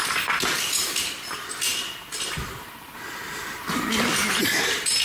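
Footsteps on loose broken rock, with stones shifting and clinking against each other in irregular knocks; a short lull a little past halfway before the clatter picks up again.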